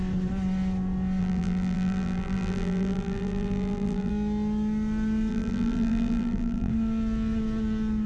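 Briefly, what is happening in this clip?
Honda Accord's H22A four-cylinder engine at high revs under acceleration, with road and wind noise underneath.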